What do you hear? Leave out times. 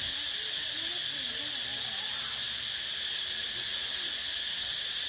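A chorus of insects buzzing steadily and high-pitched, with no break.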